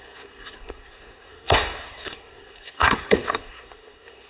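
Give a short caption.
A small Wetterlings axe splitting short pieces of hardwood on a chopping block: about half a dozen sharp chops at irregular intervals.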